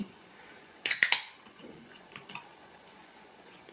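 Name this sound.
pouring liquid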